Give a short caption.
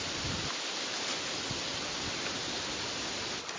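Steady hiss of water flowing in a canal past a concrete culvert.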